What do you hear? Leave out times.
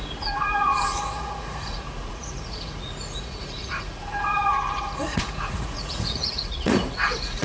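Birds chirping outside a window.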